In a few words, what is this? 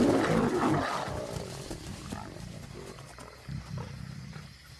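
lion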